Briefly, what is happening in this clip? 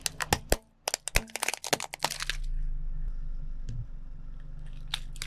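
A plastic Lightning McQueen toy car cracking and snapping under a car tyre.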